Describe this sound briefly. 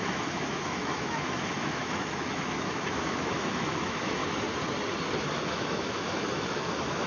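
Steady rushing of a small river's waterfall and cascades, white water pouring over rock ledges into a pool, an even unbroken roar of water.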